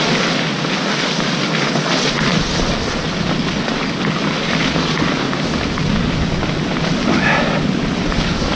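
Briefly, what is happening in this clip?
Mountain bike rolling downhill over a wet, slushy forest track: steady tyre and wind noise, with occasional sharp clicks and rattles from the bike over bumps.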